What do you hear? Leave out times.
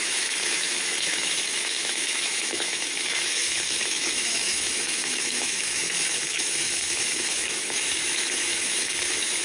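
Meat and vegetables sizzling on a charcoal grill: a steady hiss with scattered crackles and pops.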